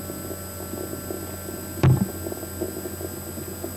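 Steady electrical hum in a small room, with one short, dull knock about halfway through.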